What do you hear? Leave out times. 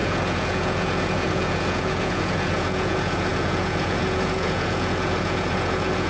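A tractor engine idling steadily close by, a constant, even drone with a steady hum and no change in speed.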